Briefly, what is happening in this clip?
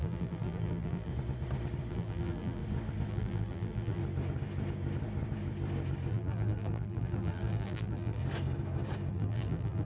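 An engine idling steadily throughout.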